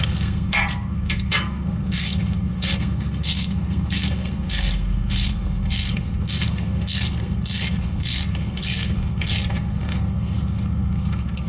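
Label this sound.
ratchet wrench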